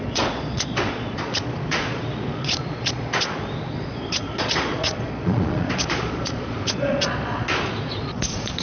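A disposable lighter flicked over and over with the thumb, about eighteen short sharp strikes at irregular spacing, some in quick pairs; the lighter fails to catch.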